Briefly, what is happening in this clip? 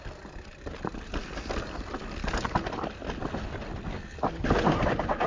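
Mountain bike riding fast down a dirt trail: steady tyre noise on dirt, with frequent rattles and knocks from the bike over bumps.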